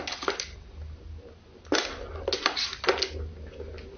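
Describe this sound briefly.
Plastic balls rattling and knocking around the tracks of a tiered plastic ball-tower cat toy as a cat bats them.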